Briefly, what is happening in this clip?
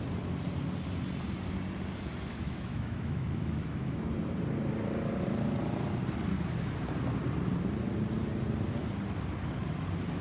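Jet noise from an Airbus A320-216's CFM56 turbofans as the departing airliner passes high overhead.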